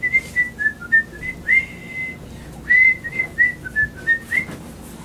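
A tune whistled in two short phrases of quick notes, each note sliding up into a clear held pitch, with a brief pause between the phrases.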